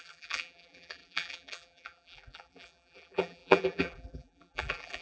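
Plastic crinkling and rustling as a clear stamp sheet is handled and pulled from its plastic package, with light clicks, a louder rustle about three and a half seconds in and a soft knock near the end.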